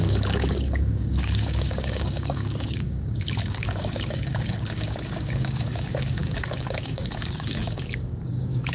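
A jet of water pouring and splashing from a hose fed by a 12-volt electric pump made from a Saipa Pride car fuel pump, with a steady low hum underneath; the splashing dips briefly a few times. The uploader says the fuel pump is partly burnt out, so the pressure and reach are weaker than they should be.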